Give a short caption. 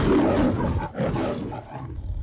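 A young child roaring like the MGM lion.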